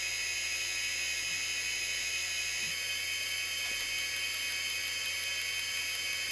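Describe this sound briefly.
Fujitsu M2903SGM 5400 rpm SCSI hard drive seeking rapidly and continuously, a dense rattling chatter over a steady high-pitched whine.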